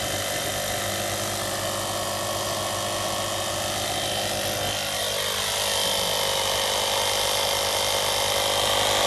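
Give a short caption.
A 12-volt handheld car vacuum and air compressor combo running in compressor mode, its small electric motor humming steadily with a high whine as it pumps air through a hose into an exercise ball.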